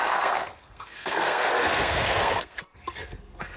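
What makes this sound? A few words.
garden hose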